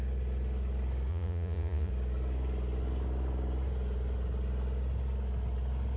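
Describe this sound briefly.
A vehicle's engine running at a steady speed: a loud, even low drone with no change in pitch.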